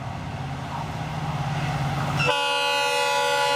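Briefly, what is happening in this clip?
EMD WDP4D diesel locomotive humming as it approaches.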